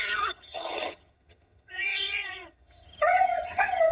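A cat meowing: two separate meows with a short breathy noise between them. A longer, nearly steady wailing call starts about three seconds in.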